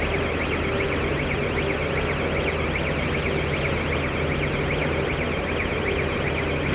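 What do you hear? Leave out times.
Steady industrial drone of an aluminium induction melting furnace installation, several constant hum tones over a hiss.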